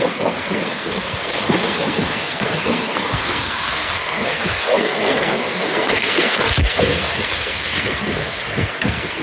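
Shallow, rain-swollen stony river rushing and trickling over rocks, with splashing steps through the water, loudest about six to seven seconds in.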